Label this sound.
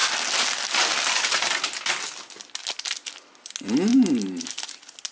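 candy wrappers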